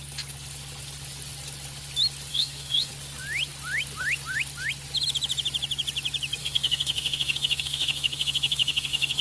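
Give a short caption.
Juvenile white-rumped shama singing.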